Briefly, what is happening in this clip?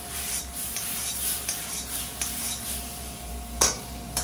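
Metal cookware clinking and scraping, with scattered sharp knocks.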